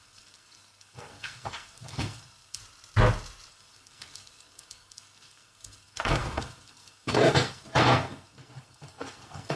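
Kitchen knocks and thuds from food being put away in a refrigerator and its door shut: a sharp knock about two and a half seconds in, then a cluster of louder thumps a little past halfway, the loudest two about half a second apart.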